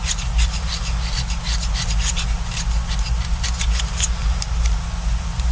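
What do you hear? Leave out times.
Snap-off utility knife shaving the wood of a colored pencil by hand.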